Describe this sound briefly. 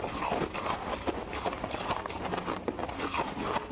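Two tracks of close-miked ice eating layered together: a continuous dense crackle of crunching and chewing shaved and foam ice, with the crunch of snowy ice being scooped and squeezed by hand and spoon.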